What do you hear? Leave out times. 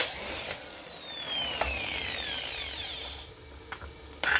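A power drill boring into a metal engine cover in short bursts.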